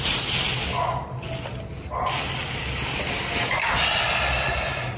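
A man drinking water from a thin plastic bottle, the plastic crinkling and hissing as he drinks, with a sharp click about four seconds in.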